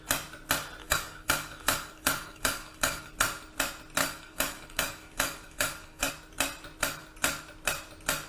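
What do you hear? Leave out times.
Hand pump of a vintage brass gasoline blowtorch being worked steadily to pressurize the fuel tank.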